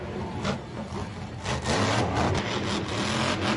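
Monster truck engine running and revving hard, its pitch rising and falling several times.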